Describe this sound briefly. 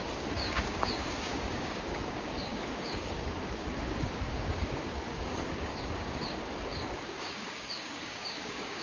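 A small bird calling.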